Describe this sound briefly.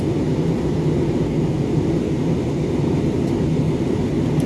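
Steady roar of an Airbus A320-family airliner in cruise flight, heard from inside the cabin: jet engine and airflow noise, deep and even.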